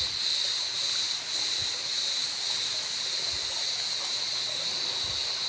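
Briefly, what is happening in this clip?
Small stream of water flowing and trickling steadily over rocks at a cave mouth, a continuous hiss with a few faint low bumps early on.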